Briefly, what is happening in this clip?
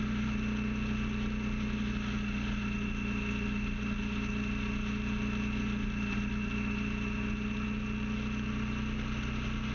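Vehicle engine droning steadily at constant highway cruising speed, with continuous road and wind noise.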